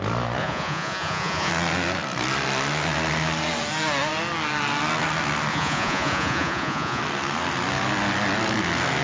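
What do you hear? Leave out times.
Several motocross bikes racing, their engines revving up and down as they pass one after another.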